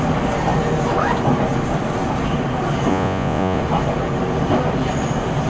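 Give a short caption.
Steady running noise of a JR Central 373 series electric express train travelling at speed, heard inside the passenger cabin: a constant rumble of wheels on rail with a few faint ticks.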